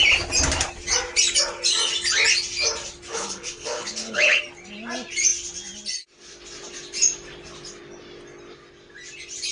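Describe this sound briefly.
A flock of cockatiels and ringneck parakeets chirping and calling in repeated clusters, with a few short rising-and-falling whistles.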